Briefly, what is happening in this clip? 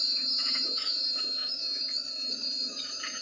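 Swaraj 963 tractor's diesel engine running under load while its backhoe digs a trench, the bucket scraping and knocking against stony soil.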